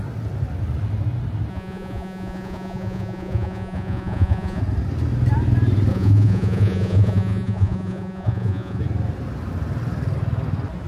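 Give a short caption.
Busy street traffic with the voices of passers-by; a motor vehicle passes close.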